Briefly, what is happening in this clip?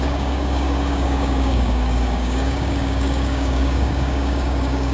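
Diesel engine of heavy construction machinery running steadily: a low hum with a steady higher tone over it, and a couple of faint knocks.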